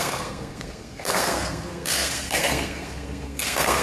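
Badminton rackets striking a shuttlecock during a rally, a series of sharp cracks about once a second, each ringing on briefly in the hall.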